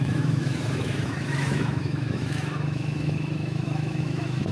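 Motorbike engine running steadily under the rider while riding along a street. A short click sounds near the end.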